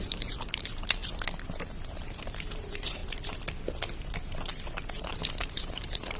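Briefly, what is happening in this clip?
A small dog chewing a raw carrot, with soft, irregular crunches as its teeth break through the carrot.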